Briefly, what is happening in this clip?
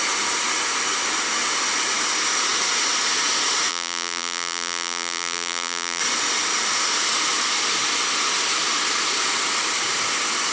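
Small shop vacuum running steadily, its thin hose drawing dust out of a tube radio's chassis.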